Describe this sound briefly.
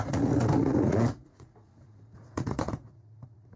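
A cardboard parcel being opened by hand: packing tape cut and torn.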